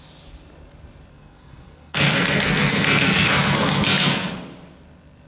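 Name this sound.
rattle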